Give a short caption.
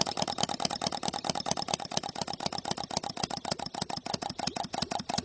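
Model two-stroke non-compression gasoline engine running with a rapid, even firing beat.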